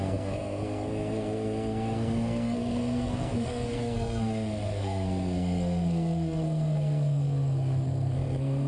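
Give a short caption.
Classic Mini race car's four-cylinder A-series engine, heard from inside the cabin and running hard at racing speed.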